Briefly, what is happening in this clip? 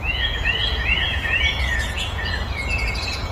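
Small wild birds chirping and calling.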